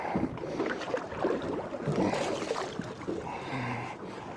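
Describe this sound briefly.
Water splashing and slapping against the side of a small aluminium boat, with wind on the microphone, as a snapper is hauled up and splashes at the surface on a longline trace. The sound is broken by short knocks and splashes.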